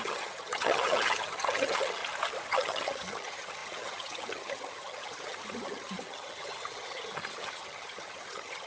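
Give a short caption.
Steady rain falling: a constant hiss with many small drip taps.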